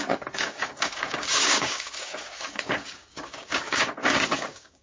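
A stonewashed folding knife blade cuts through a sheet of printer paper in uneven rasping strokes, with the paper crinkling in the hand. The loudest strokes come about one and a half seconds in and again near four seconds. The blade is not very sharp out of the box, so it snags and tears rather than slicing cleanly.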